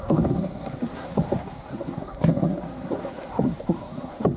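Kayak paddle strokes splashing in the water, about one stroke a second, over a low steady hiss.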